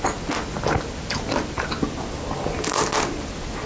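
Close-miked chewing of a chocolate-coated Magnum Mini ice cream bar, with small irregular crackles. About three seconds in comes a louder, sharp crack as the chocolate shell is bitten.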